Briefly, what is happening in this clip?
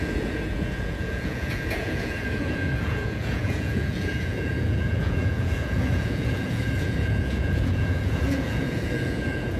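Double-stacked container freight wagons rolling past at speed: a steady, loud rumble of steel wheels on rail, with a constant high-pitched ringing tone over it.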